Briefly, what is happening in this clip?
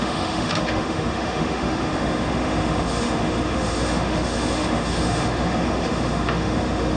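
JCB 3DX backhoe loader's diesel engine running steadily under load as the backhoe arm digs a trench, with occasional sharp knocks and clanks from the bucket working the soil and stones.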